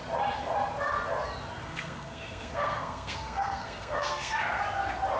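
A dog barking and yipping: a string of short barks at irregular intervals.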